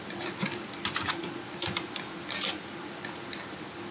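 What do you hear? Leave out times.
Computer keyboard and mouse clicking: irregular single clicks and short clusters of clicks, over a faint steady hum.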